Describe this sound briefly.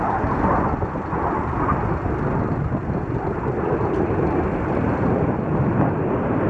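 Airbus A310 MRTT tanker and four escorting jet fighters flying over in formation.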